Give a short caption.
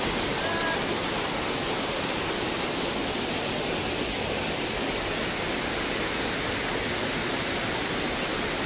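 Rushing water of a forest stream and waterfall, a steady unbroken sound.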